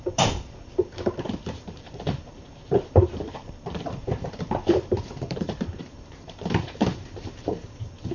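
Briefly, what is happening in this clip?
Kittens playing: irregular thumps, knocks and scuffs of paws and small bodies landing, scrambling and wrestling.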